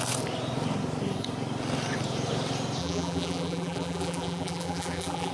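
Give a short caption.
Outdoor background: a steady low hum with scattered faint clicks and ticks.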